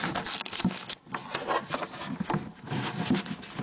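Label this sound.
siren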